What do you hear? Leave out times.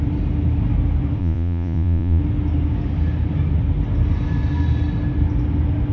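A train standing alongside hums and rumbles steadily with one constant low tone.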